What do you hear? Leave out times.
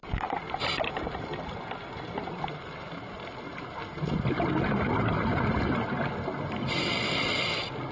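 Scuba diver breathing through a regulator, heard underwater.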